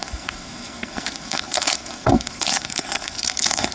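Foil wrapper of a hockey card pack crinkling in short bursts as it is handled and opened by hand, with a soft thump about halfway through.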